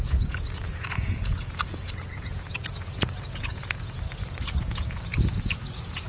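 Two people chewing goat meat off the bone with their mouths open: scattered wet smacks and clicks of lips and teeth, over a low rumble.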